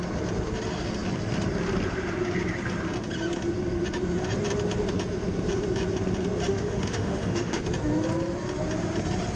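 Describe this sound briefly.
Formula SAE race car driving hard on track, heard from onboard: its drive note rises and falls in pitch again and again as it speeds up and slows through corners, over steady tyre and road noise.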